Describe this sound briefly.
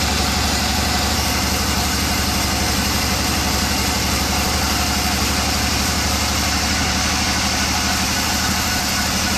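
Band sawmill running steadily, its blade cutting lengthwise through a large log: a constant machine hum under a hiss of sawing.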